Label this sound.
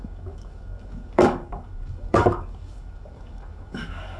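glass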